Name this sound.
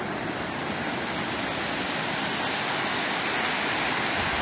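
ocean surf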